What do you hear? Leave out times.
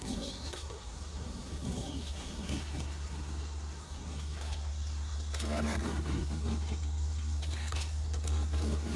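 Hand caulking gun being worked, its trigger and ratchet rod clicking and rattling as adhesive sealant is squeezed out in beads.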